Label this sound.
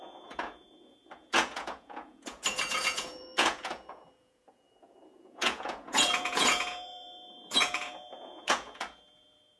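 bell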